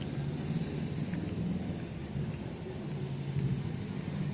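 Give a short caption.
Road traffic.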